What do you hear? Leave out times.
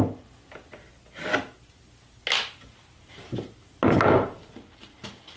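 Pressure-treated 1x4 boards being set down and shifted on a workbench.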